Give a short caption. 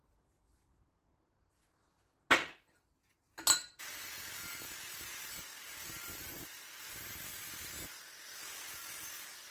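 TIG welding arc on stainless steel exhaust tubing.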